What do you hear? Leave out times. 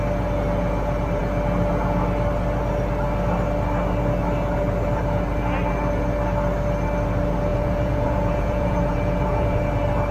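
Liebherr LTM 1230-5.1 mobile crane running steadily: an even engine hum with several held tones over it and no change in pace.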